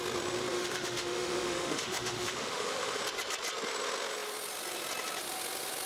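Wood-Mizer LT50 band sawmill running steadily, with a few knocks and clatters of boards about two to four seconds in.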